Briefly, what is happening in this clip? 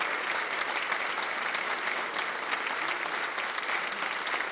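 Audience applauding at the close of a talk.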